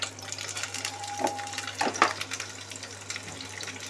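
Boiled eggs frying in hot oil in a wok, a faint sizzle with scattered crackles and spits. A couple of sharper knocks come about two seconds in.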